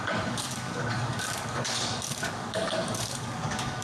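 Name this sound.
ratchet wrench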